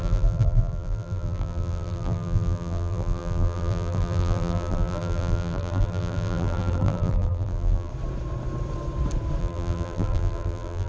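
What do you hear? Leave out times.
Onewheel's electric hub motor whining as it rides over grass.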